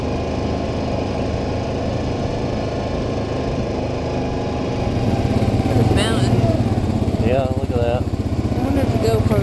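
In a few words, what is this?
ATV engine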